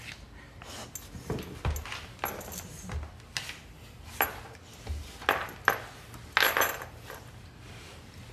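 A Rottweiler's claws clicking on a hardwood floor and its metal collar clinking as it paws and noses about. About ten scattered sharp clicks, the loudest around six to seven seconds in.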